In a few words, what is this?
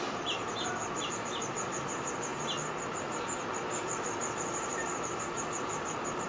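insect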